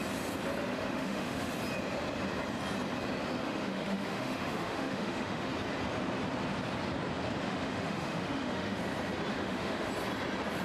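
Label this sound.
freight train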